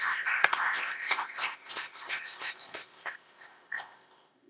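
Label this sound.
applause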